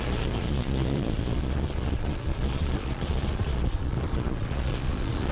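Strong wind buffeting the microphone over the steady noise of a small outboard-powered fishing boat running at speed across open water.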